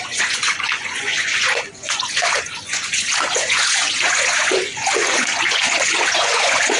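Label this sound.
water splashing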